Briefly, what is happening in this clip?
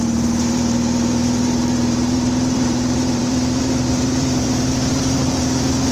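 Dune buggy engine running under way, its note rising slowly and steadily as it gathers speed.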